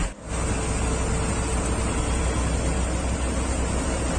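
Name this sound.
bus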